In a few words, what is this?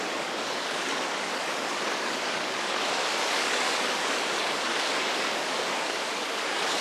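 ocean waves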